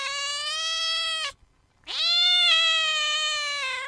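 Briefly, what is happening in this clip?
A domestic cat meowing.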